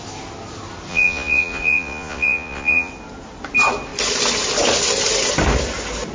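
Panasonic top-loading washing machine's control panel beeping six times as its buttons are pressed, then a couple of seconds of rushing water as the machine begins to fill, ending abruptly.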